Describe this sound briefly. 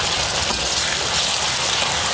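Ginger-garlic paste and fried onions sizzling in hot oil.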